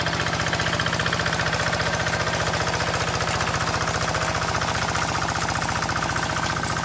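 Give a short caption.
Kubota RD 65 single-cylinder diesel engine of a two-wheel hand tractor running under load as its cage wheels work through flooded paddy mud, with a rapid, even beat.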